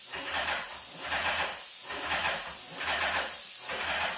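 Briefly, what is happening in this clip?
Airless paint sprayer on an extension pole spraying a ceiling: a steady high hiss of the spray.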